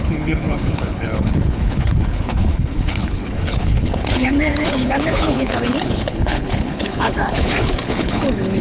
Meñakotz (basque country)
2009/7/21. 13:57h. Meñakotz. Some stupid conversations on a summer day in the beach.